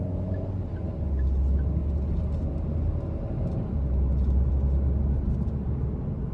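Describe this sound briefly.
Car pulling away and accelerating.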